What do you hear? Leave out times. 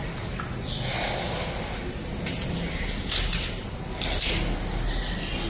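Kitchen knife peeling and slicing firm raw green mangoes, with crisp cutting clicks and scrapes at irregular intervals.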